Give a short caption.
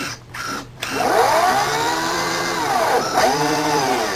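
Electric motor and metal gear drive of a 1990s MRC Turbo Vee RC boat running dry, out of the water, with a whine that is revved up and down again and again through its wound-resistor speed control.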